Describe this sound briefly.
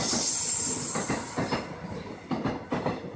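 Korail Line 1 resistance-controlled electric train (1000-series type) running on the track, its wheels clattering over rail joints and squealing.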